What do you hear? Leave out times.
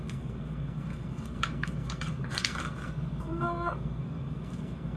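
Scattered light taps and clicks from a smartphone being handled and tapped, over a steady low room hum.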